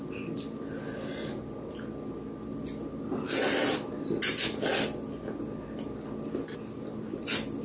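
A person slurping ramen noodles from a bowl of soup: a long slurp about halfway through, two quick ones right after it, and another near the end, over a faint steady hum.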